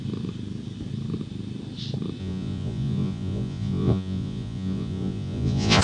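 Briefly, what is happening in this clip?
Domestic cat purring, a steady low rhythmic rumble.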